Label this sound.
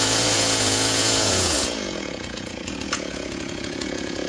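chainsaw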